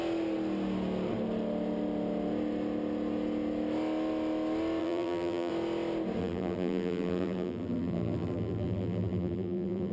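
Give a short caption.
Stock race car engine heard from inside the cockpit at racing speed. Its pitch climbs steadily.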